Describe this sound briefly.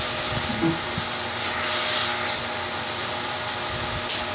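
Steady whirring background hum with a few faint held tones in it, like a fan running.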